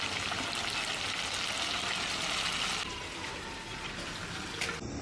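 Masala-coated Amur fish frying in hot oil: a steady sizzle full of fine crackling pops. It eases a little about two and a half seconds in and turns to a softer hiss near the end.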